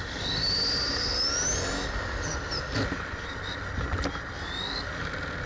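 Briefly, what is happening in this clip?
Radio-controlled F1 car's motor whining up again and again as it accelerates, each rising whine cut short, over a constant rumble of tyres and drivetrain close to the onboard camera.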